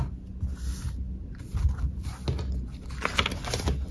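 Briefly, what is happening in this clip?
Paper rustling and crinkling as a spiral-bound notebook is opened and its pages are turned and handled, in a few separate rustles with scattered light clicks and taps.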